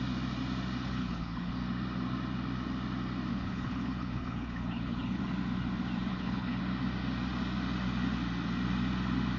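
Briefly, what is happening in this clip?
JCB 3DX backhoe loader's diesel engine running steadily under load as it pushes soil with its front bucket, growing gradually louder as the machine comes closer.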